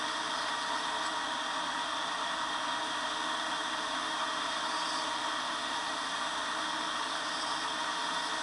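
Belt grinder running steadily with its sanding belt grinding a damascus steel blade to shape; the sound cuts off suddenly near the end.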